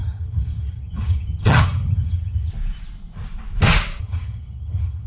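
Two loud bangs, about a second in and again about three and a half seconds in, each trailing off briefly, with lighter knocks between: a school bus passenger seat being knocked and worked loose from its mounting.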